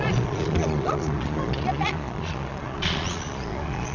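Outdoor sound from an open football pitch: voices calling out, with short high calls scattered through and a steady low hum underneath. There is a brief louder call about three seconds in.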